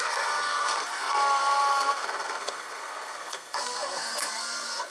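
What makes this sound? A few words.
VCR mechanism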